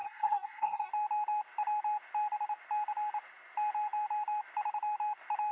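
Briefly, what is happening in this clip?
Morse code: one steady beeping tone keyed in runs of short and long beeps over a hiss of radio static, all with a thin, narrow radio sound.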